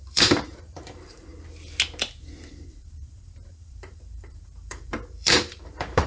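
Sharp clicks and taps from hand tools working on a circuit board while a capacitor is desoldered: two loud snaps about five seconds apart, with a few lighter clicks between and after.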